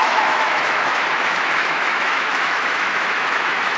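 A large audience applauding steadily, a standing ovation, easing off slowly.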